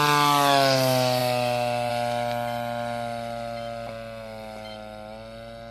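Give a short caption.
Giant-scale RC Edge 540 aerobatic plane's 55cc two-stroke gas engine and propeller on a low flypast.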